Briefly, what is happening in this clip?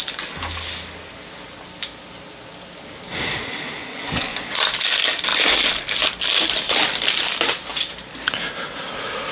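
Foil wrappers of trading-card packs crinkling and being torn open, in irregular bursts of sharp crackling with short pauses.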